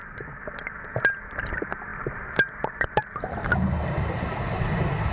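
Underwater sound picked up by a camera in a housing: scattered sharp clicks over a muffled water hiss. From a little under four seconds in, a steadier, fuller noise of scuba divers' exhaled regulator bubbles takes over.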